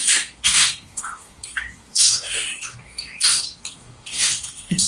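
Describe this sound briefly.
Close-up wet eating sounds.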